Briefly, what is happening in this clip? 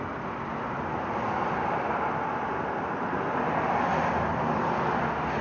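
Road traffic passing.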